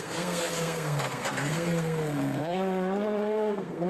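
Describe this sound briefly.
Rally car engines, a Škoda Fabia and a Peugeot 208, revving hard up through the gears and dropping off as the cars lift and brake for corners, with tyre noise from sliding on the loose surface. The sound jumps abruptly several times between passes.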